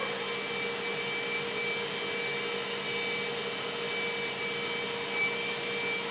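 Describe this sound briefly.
Portable duct blower running steadily: a constant hum with a thin, high, unchanging whine over an airy rush.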